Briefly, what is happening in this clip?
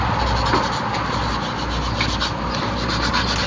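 Cloth rubbing over the plastic shell of a clone trooper helmet, wiping at the weathering wash. It is a continuous scratchy rubbing with small handling clicks scattered through it.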